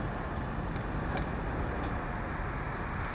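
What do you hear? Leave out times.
Overturned SUV being rolled off its roof onto its side.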